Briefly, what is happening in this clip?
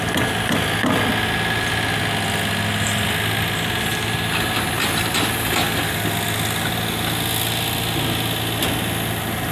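A vehicle engine running steadily with an even low hum.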